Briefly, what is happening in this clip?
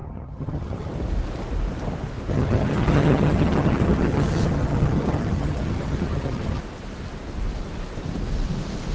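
Steady heavy rain with rolling thunder.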